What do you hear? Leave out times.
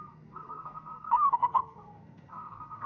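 Zebra dove (perkutut) cooing.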